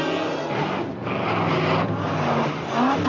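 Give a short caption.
A 1940s Ford convertible's engine revving up and down over and over as the car slides down a steep dirt track. Its tyres skid and spin in loose dirt and gravel.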